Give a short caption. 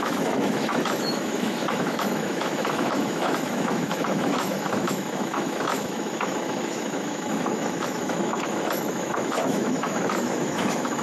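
Mahindra Bolero pickup rolling slowly over a rough, rutted dirt track, its body and load bed rattling steadily with frequent sharp knocks and clanks as it jolts over the bumps.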